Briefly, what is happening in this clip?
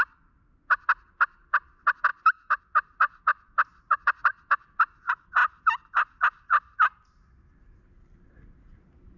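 A bird's calls: a few single short, sharp calls.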